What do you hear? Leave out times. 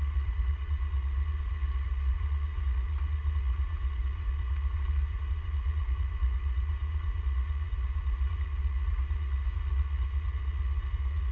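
Ginetta G20 race car's engine running at a steady, unchanging pitch over a heavy low rumble.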